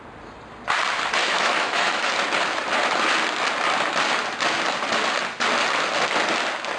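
A sheet of drawing paper being crumpled by hand: dense, loud crackling that starts suddenly about half a second in and goes on without a break.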